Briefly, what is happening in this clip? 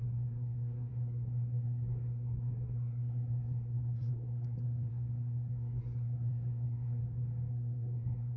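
Steady low mechanical hum of room machinery.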